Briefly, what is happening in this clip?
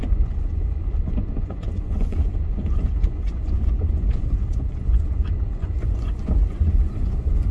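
Four-wheel-drive vehicle driving over a rough dirt track: a steady low rumble of engine and tyres, with frequent knocks and clatter from stones and the suspension.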